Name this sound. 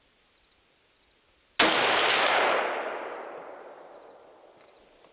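rifle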